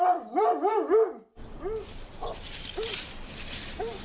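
A dog barking: a quick run of loud, yapping barks, then after a short break single fainter barks every second or so over a low steady background hum.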